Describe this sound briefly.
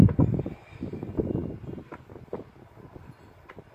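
Handling noise of refitting a metal fuel-pump access cover in a car floor.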